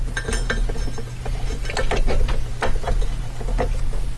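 Irregular clicks and knocks of hard plastic parts being handled, as a backup camera is worked by hand into the groove of its tire-carrier mount.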